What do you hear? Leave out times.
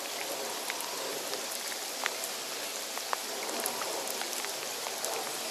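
Steady rain falling on a reservoir's surface.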